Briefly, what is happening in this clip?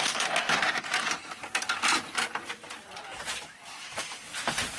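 Plastic clicks and rattles of a VHS cassette being handled and loaded into a VCR, with bumps and rubbing from the phone being moved about.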